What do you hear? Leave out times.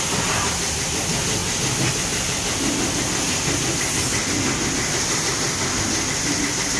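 High-pressure water jet from a pressure washer spraying the underside of a car, a steady hiss that keeps on without a break, with a faint hum of the washer's pump beneath.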